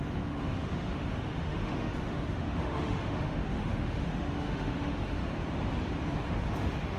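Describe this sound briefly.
Ride noise inside an R160 subway car running at speed through a tunnel: a steady rumble and rush of wheels on rail.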